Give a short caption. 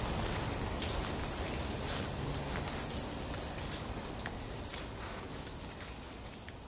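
Night-time forest insect chorus.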